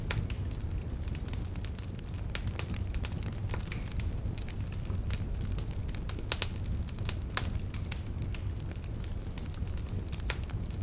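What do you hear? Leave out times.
Crackling fire: frequent irregular sharp pops and crackles over a steady low rumble.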